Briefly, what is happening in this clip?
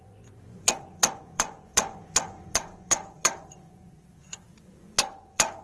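Hammer striking a steel drift to tap a new oil seal into a Hino truck gearbox around its splined shaft.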